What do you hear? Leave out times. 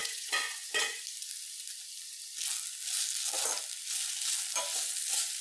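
Grated amla, onions and green chillies frying in oil in a stainless steel kadai: a steady sizzle.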